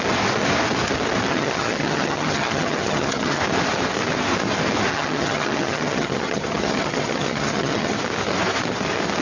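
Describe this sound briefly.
Heavy rain falling steadily, a dense even hiss.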